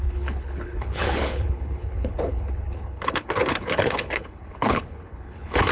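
Handling sounds: a brief rustle about half a second in, then a quick run of hard plastic clicks and knocks from about halfway as the plastic air-filter cover on a Briggs & Stratton lawn tractor engine is unclipped and lifted off.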